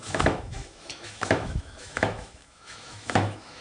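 Hand siphon pump drawing gasoline out of a snowblower's fuel tank into a plastic gas can: scattered light clicks and knocks from the pump and hose as it is worked.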